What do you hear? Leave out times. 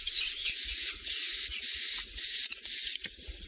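Swiftlets calling.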